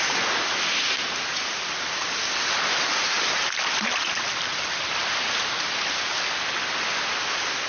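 Sea surf washing onto a pebbly beach, a steady hiss that swells and ebbs with the waves. A few short sharp clicks sound about three and a half seconds in.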